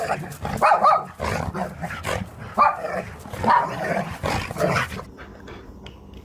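Dog barking several times, with loud, short barks; the barking stops about five seconds in.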